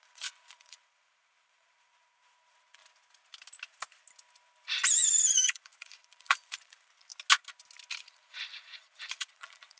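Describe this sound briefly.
Metal lathe machining a part in a four-jaw chuck with a boring bar. First come scattered clicks and a short squeal.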